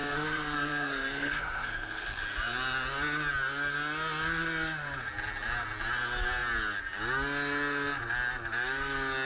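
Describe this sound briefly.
Jawa Pionier's 50 cc single-cylinder two-stroke engine at racing throttle, heard on board.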